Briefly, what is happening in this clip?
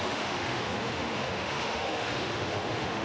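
NASA Shuttle Training Aircraft, a modified Gulfstream II jet with twin Rolls-Royce Spey turbofans, taking off.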